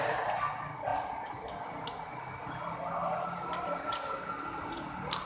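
Close-up chewing and mouth sounds of a person eating noodles and side dishes by hand, with a few sharp smacks or crunches, the loudest about five seconds in.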